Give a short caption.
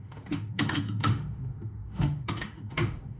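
Steel wrench turning the bolts of a homemade puller that presses a lathe chuck off an electric motor's shaft.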